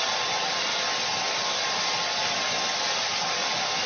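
Handheld hair dryer running with a steady rush of air and a faint steady whine.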